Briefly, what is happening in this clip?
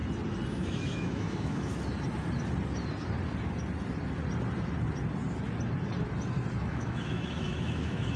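Steady low rumble of city traffic.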